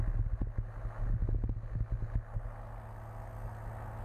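Cessna L-19 Bird Dog's six-cylinder Continental O-470 engine and propeller running steadily at climb power, heard from the cockpit as a low, even drone. Irregular low buffeting rides over the drone for the first two and a half seconds.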